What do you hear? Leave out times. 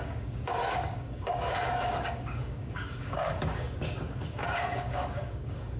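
Chef's knife slicing sweet peppers on a cutting board.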